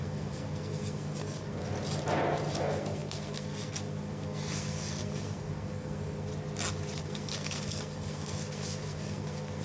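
Stiff scrapbook-paper strips rustling and ticking softly as they are threaded over and under one another by hand. A steady low hum runs underneath.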